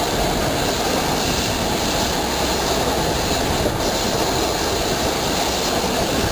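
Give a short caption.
Passenger train running along the track, heard from an open coach window: a steady, even noise of the wheels on the rails and the moving cars.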